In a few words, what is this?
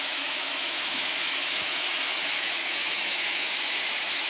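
seed grader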